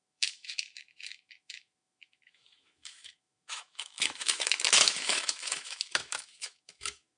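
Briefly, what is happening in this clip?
Clear plastic blister packaging crinkling and small plastic toy pots and pans clicking as they are handled: scattered sharp clicks, with two longer spells of dense crackling rustle.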